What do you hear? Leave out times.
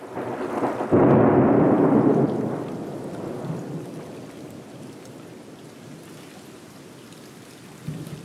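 Two rolls of thunder over steady rain.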